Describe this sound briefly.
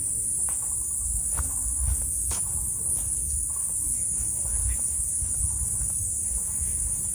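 Steady high-pitched insect chorus, with scattered light clicks and a low rumble underneath.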